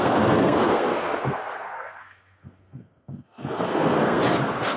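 Small sea waves washing in at the shoreline close by: two rushes of water, each swelling and fading over about two seconds, the second with a few short sharp splashes near the end.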